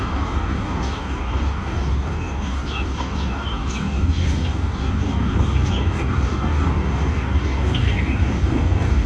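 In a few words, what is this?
car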